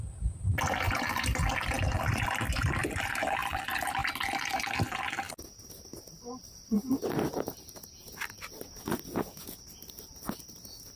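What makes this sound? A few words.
insects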